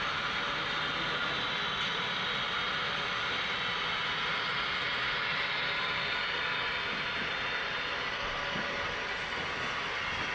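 HO scale model freight cars rolling past close by, with a steady, even rolling noise of small metal wheels on model track that eases slightly near the end as the train slows to a stop.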